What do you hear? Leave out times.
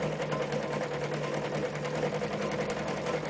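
Reads Z233 electric zigzag sewing machine running steadily, stitching through four layers of sailcloth.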